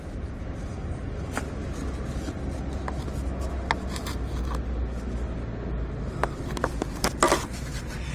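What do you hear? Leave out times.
Handling noise from a phone being moved around by hand.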